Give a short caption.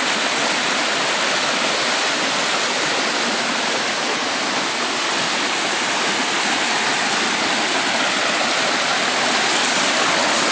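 Shallow, fast-flowing rocky stream rushing and splashing over and between boulders.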